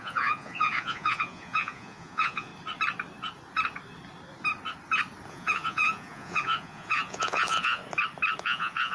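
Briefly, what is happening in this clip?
Frogs calling.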